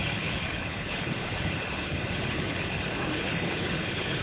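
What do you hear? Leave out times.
Double-stack intermodal container well cars rolling past: a steady rumble of steel wheels on the rails.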